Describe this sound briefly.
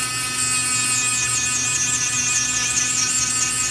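Handheld mini rotary tool running steadily with a high whine, its spinning bit grinding the broken edge of a phone circuit board.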